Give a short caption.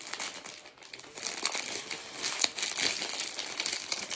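Plastic mailer bag crinkling and rustling as hands rummage in it and pull an item out.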